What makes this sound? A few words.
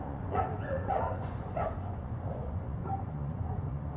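dog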